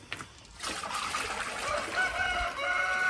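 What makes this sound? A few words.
rooster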